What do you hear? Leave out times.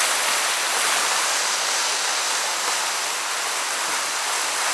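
Whitewater river rapids rushing steadily around a kayak.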